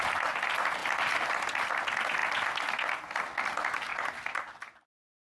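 Audience applauding, a dense patter of many hands clapping that fades and then cuts off to silence about five seconds in.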